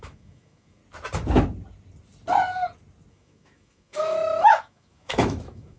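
A squeaky toy squeezed twice, each a steady squeak ending in a brief upward squeal, the second longer. Two short, dull thumps fall between and after the squeaks.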